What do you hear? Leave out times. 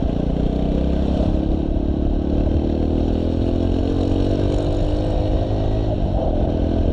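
Motorcycle engine pulling through the gears under way.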